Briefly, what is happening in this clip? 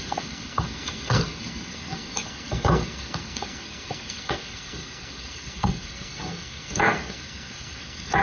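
A knife knocking on a cutting board a few times.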